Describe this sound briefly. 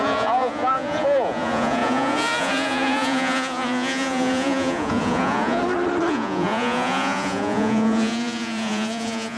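Autocross race car engines on a dirt track, revving up and down repeatedly as the cars accelerate and lift through the corners.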